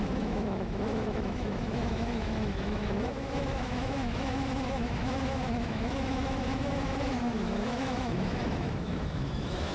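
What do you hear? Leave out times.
3DR Solo quadcopter's electric motors and propellers whirring close to the onboard camera, the pitch rising and falling as the throttle changes.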